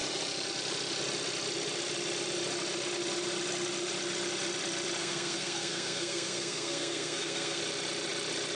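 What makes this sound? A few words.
car engine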